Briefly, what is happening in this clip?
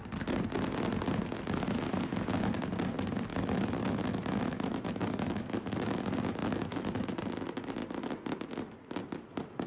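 Fireworks launching and bursting: a rapid string of sharp bangs and crackles.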